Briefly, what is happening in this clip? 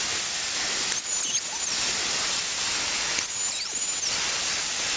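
Plunge router running at full speed, boring a bench-dog hole into the MFT tabletop through the jig: a steady high whine over the cutting noise.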